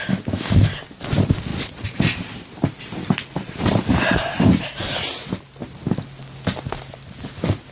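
Irregular knocks, thumps and rustling from close handling, as plush pillows are gathered and set down right by a phone lying face-up.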